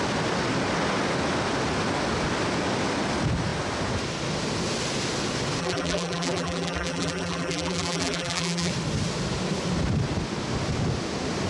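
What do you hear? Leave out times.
Hurricane-force eyewall wind and driving rain, a steady loud rushing noise, with gusts buffeting the microphone.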